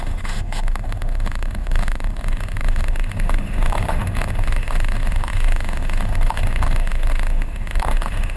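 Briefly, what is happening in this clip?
Car driving on a rough dirt road, heard from inside the cabin: a steady low rumble of tyres and engine, with frequent irregular knocks and rattles as it runs over bumps and stones.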